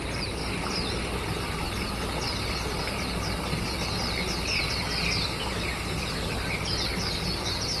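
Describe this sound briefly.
Continuous high, rapid bird chirping.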